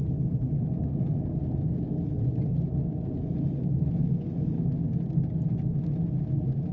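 Steady low rumble of a vehicle's engine and running gear heard from inside its cab while moving.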